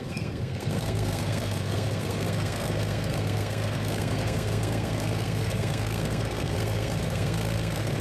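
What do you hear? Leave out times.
Diesel engine of a Mercedes-Benz LO 814 Marcopolo Senior bus, heard from the driver's cab while driving slowly.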